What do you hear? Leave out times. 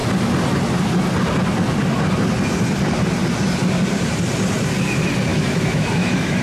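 A train running past at close range: a steady, loud rumble of wheels on rail.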